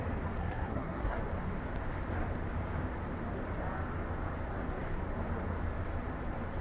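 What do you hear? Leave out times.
Steady low hum and hiss of background noise, with a few faint clicks.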